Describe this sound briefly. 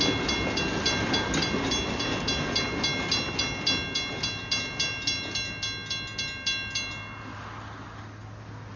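A railroad crossing bell rings in rapid repeated dings while excursion-train passenger cars roll past, with wheels rumbling and clattering on the rail and a steady low hum underneath.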